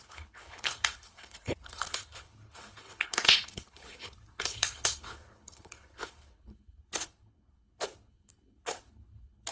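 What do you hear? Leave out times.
Hands kneading and pressing glossy green glitter slime, giving sticky crackles and sharp pops as air pockets in the slime burst.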